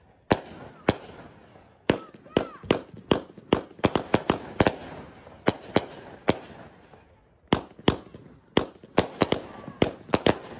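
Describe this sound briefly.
Aerial fireworks going off: many sharp, irregular bangs in quick clusters, each trailing a short crackle of sparks.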